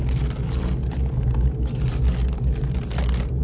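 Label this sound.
wrapping paper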